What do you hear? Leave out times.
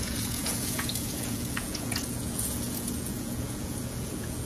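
Chicken pieces frying in a saucepan of hot oil, a steady sizzle full of fine crackling. A few light clicks of metal tongs against the plate are heard now and then.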